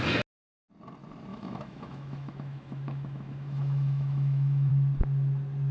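A steady low hum on one pitch, fading in after a brief cut to silence and growing louder, then jumping abruptly louder about five seconds in.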